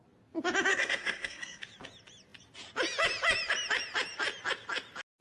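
High-pitched laughter in two bouts of rapid, repeated 'ha-ha' pulses, the first starting about half a second in and the second, slightly louder, running from about three seconds in to just past five.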